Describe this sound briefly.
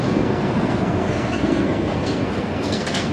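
Loaded hopper wagons of a freight train rolling slowly past: a steady rumble of steel wheels on the rails.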